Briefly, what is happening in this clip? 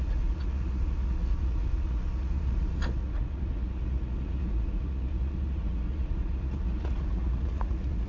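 An engine idling steadily, with scattered light metallic clinks of a wrench on hydraulic hose fittings.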